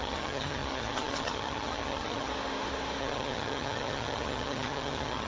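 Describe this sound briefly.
Steady hum and fan noise from a running Dell T7500 workstation, with a few light computer keyboard clicks as keys are pressed to pick a boot device, and a soft low thump late on.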